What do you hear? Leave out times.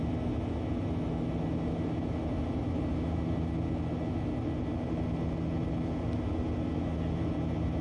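Jet airliner cabin noise heard from a window seat in the climb after takeoff: a steady, even drone of the engines and rushing airflow, low in pitch, with a couple of constant hums underneath.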